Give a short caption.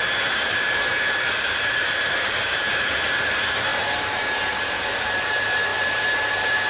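Handheld hair dryer running steadily: a continuous rush of blown air with a faint high motor whine.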